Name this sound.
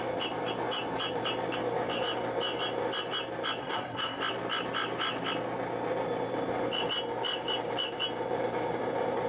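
surface grinder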